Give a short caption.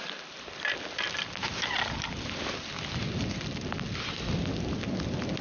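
Crackling, crunching snow and slush and scattered clicks as hands work in an ice-fishing hole.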